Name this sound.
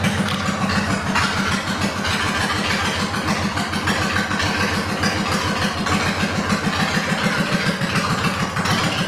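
motorcycle engine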